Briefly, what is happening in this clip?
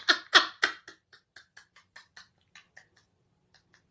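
A woman's convulsive vocal outburst.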